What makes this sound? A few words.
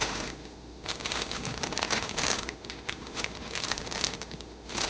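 plastic bag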